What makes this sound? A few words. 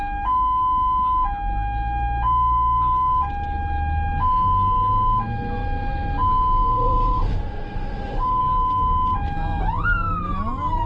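siren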